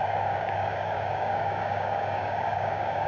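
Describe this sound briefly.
John Deere C670i combine harvester running steadily while harvesting, a constant even drone with no changes.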